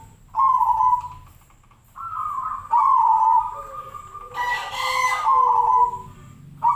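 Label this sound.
zebra dove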